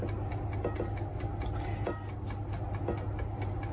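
Air fryer's fan running with a steady low hum, with a few faint clicks from the metal basket being handled.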